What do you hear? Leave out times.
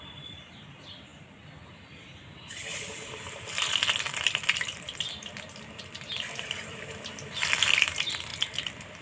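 Besan-battered greens fritters sizzling and crackling in hot oil in a kadai.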